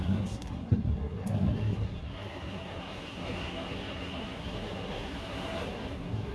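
Severe thunderstorm wind and heavy rain battering a 5th-wheel camper, heard from inside: a steady roar with loud low rumbling surges in the first two seconds or so.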